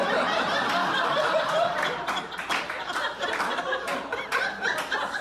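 Comedy club audience laughing together at a punchline, with scattered clapping, easing off slightly toward the end.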